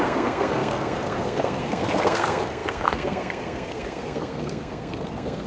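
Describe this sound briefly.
Sea waves washing onto the shore: a steady wash of surf.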